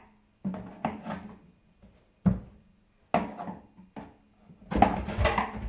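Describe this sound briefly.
Screwdriver prying apart a two-part plastic washing-machine tub: irregular knocks, clicks and scrapes of plastic.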